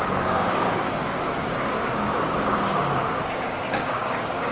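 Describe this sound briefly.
Steady street traffic noise with a motor vehicle passing.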